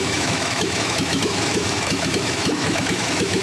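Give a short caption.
Petrol four-cylinder engine converted to diesel fuel injection, cranked on its starter and firing unevenly on sprayed starting fluid without running on its own.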